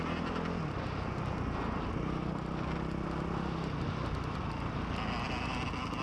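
Dirt bike engine running on a trail ride, its note dropping about half a second in and picking up again about one and a half seconds in as the throttle changes.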